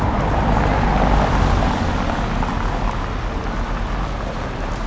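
Street traffic noise: a vehicle's rumble and tyre hiss swelling about one to two seconds in, then easing off.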